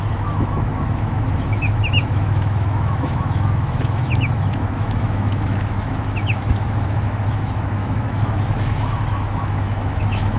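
Duckling peeping: a few short, high double peeps spaced a couple of seconds apart, over a steady low hum.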